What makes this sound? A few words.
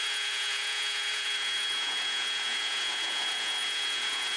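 power drill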